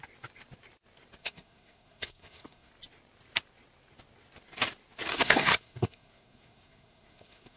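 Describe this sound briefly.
Small handling noises of leatherwork at a marble-topped bench: scattered light taps and clicks as the leather piece and tools are moved.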